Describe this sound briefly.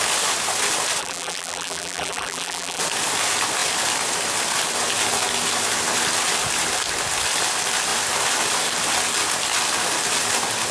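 Pond fountain's vertical water jet falling back onto the pond surface: a steady hiss and patter of splashing water.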